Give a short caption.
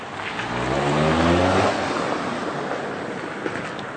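A motor vehicle driving past.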